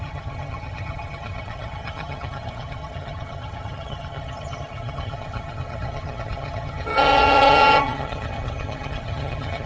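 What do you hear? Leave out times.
ALCO WDM-3D diesel locomotive approaching at speed, its engine rumble growing steadily louder as it nears.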